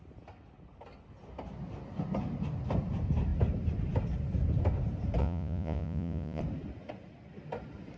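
Passenger coaches of a departing steam train rolling past on the rails, a low rumble that swells about two seconds in and dies away near the end, with regular sharp clicks of the wheels over the rail joints.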